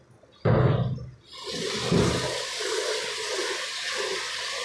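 Tap water running steadily into a stainless steel kitchen sink, with a sudden loud knock about half a second in, just before the water noise begins.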